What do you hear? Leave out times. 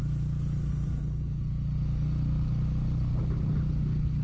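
Motorcycle engine running at a steady cruise, its low note rising and falling slightly with the throttle.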